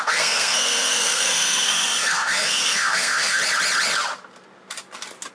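Small KitchenAid food chopper motor whining at speed as it chops butter, flour, sugar and almonds into streusel. Its pitch drops and picks up again about halfway as it is pulsed. It stops after about four seconds, followed by a few light clicks.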